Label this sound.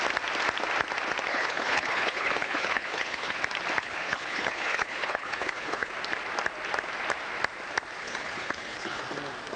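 applause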